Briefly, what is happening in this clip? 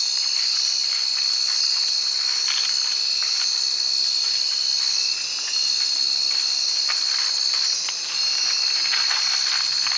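Night-time tropical forest insect chorus: a loud, steady, high-pitched trill.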